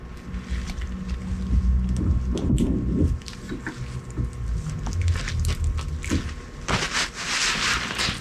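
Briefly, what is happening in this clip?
Gloved hands working a new rubber CV boot over the grease-packed joint of a 2019 Chevrolet Spark CV axle. Irregular rubbing and handling noises with scattered sharp clicks and knocks.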